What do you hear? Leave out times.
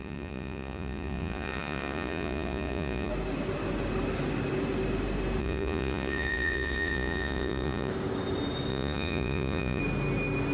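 Alstom MP05 metro train pulling into the station: a low rumble that grows louder as it arrives.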